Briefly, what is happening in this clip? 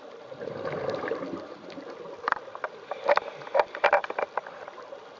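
Scuba diver breathing underwater through a regulator.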